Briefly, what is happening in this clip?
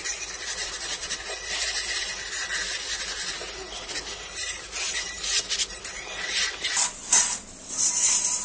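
Cloth rubbing hard on a copper bowl, polishing off its dark oxide tarnish.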